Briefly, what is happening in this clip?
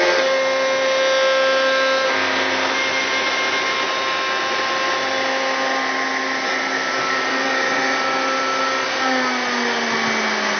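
Router in a router table running while a plywood insert is pushed over the bit to cut a notch.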